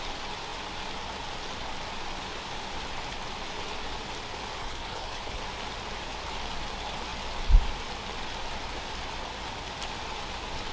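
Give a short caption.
Steady rain.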